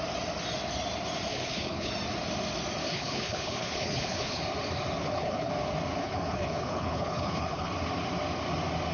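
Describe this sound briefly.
Inside an SMRT CT251 metro train running between stations: a steady rumble of wheels on rail with a humming whine.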